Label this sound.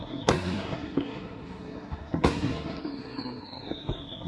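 fireworks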